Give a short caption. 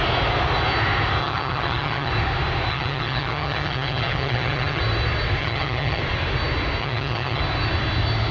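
Boeing 767-300's twin turbofan engines running at low power as the airliner rolls slowly along the runway after landing.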